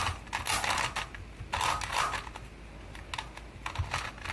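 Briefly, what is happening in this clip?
Crazy 3x3 Plus Mars puzzle cube being turned by hand: its plastic layers click and clack in quick runs of turns, with short pauses between the runs.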